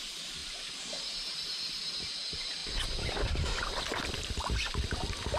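Steady rush of a river stream, then from about three seconds in, irregular splashing in the water that grows louder.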